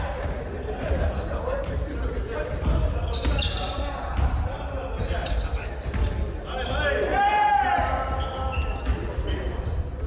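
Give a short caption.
Volleyball players calling out to each other in a large gymnasium, over the repeated thuds of a volleyball being struck by hands and arms and bouncing on the wooden floor.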